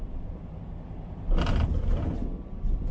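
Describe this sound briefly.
Steady engine and road rumble inside a semi-truck cab on the highway.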